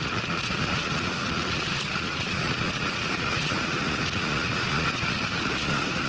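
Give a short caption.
Motorcycle riding at road speed: steady wind rush over the microphone mixed with the engine and tyre noise.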